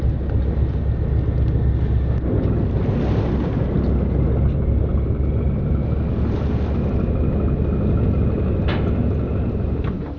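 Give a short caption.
Fishing boat's engine running close by, a steady low rumble with wind buffeting the microphone.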